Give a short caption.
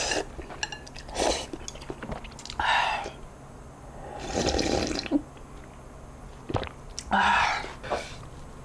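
A person eating instant ramen: a series of slurps of noodles and broth, one of them drinking straight from the bowl, with chewing between them.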